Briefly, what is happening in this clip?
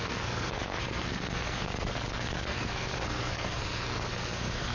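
Steady hiss with scattered clicks and crackles over a low steady hum: the surface noise of a 1940s film soundtrack.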